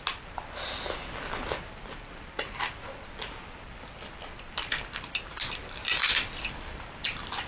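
Close-up mouth sounds of a person chewing and biting green papaya salad and stir-fried noodles: soft wet smacks and crunches. A few louder crunchy bites come a little past halfway.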